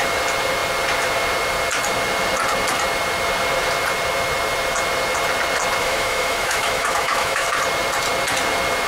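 Computer keyboard keys being typed: scattered single keystrokes, a few around one and a half to two and a half seconds in, then a quicker run of several keys about six and a half to eight and a half seconds in.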